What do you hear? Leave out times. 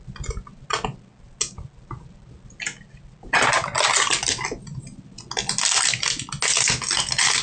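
Foil wrapper of a Panini Prizm Premier League Breakaway card pack crinkling as it is handled and torn open, after a few light clicks. The crinkling comes in two rustling spells.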